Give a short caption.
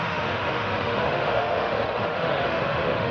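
Airbus A320 jet airliner landing.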